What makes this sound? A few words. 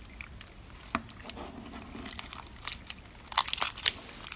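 slime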